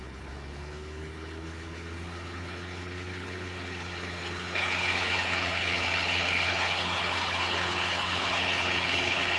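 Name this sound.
airplane engine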